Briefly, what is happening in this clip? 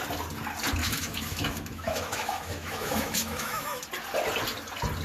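Water splashing and trickling, with many irregular sharp splashes through a steady wash of running water.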